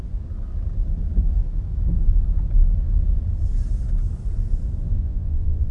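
Low, steady rumble of road and tyre noise inside the cabin of a moving Nissan Leaf electric car, with a brief hiss about three and a half seconds in.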